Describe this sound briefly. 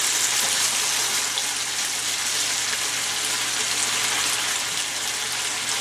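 Green vegetable strips and sliced onion frying in bacon grease in a cast-iron skillet, making a steady sizzle.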